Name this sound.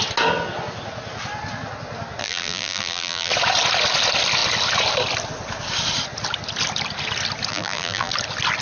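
water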